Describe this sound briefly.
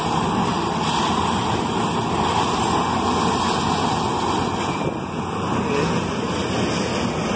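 Diesel engine of a Plasser India 08-475 Unimat 4S track tamping machine running steadily close by.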